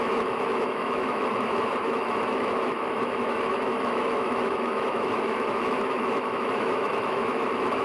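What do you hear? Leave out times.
Bathroom exhaust fan running at a steady speed: an even whir with a constant hum that never changes.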